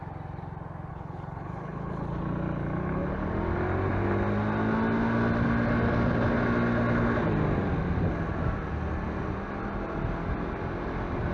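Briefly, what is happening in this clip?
Motorcycle engine running while riding, with wind and road noise.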